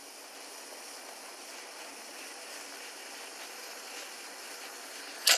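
Espresso machine steam wand with a four-hole tip running down in a pitcher of milk: a steady hiss as the milk heats. Two short, louder bursts come near the end.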